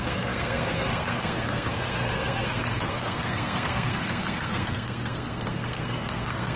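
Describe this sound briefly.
Märklin HO model train running on the layout: a steady whirring rumble with a low hum underneath.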